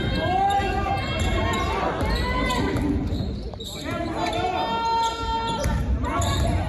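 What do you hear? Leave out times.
Basketball bouncing on a hardwood gym court, with sneakers squeaking and players and spectators calling out, echoing in the large gym.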